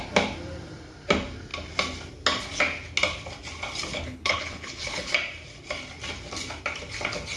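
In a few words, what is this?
spoon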